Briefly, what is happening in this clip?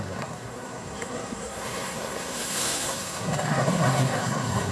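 Honeybees buzzing close by, a hum that wavers up and down in pitch.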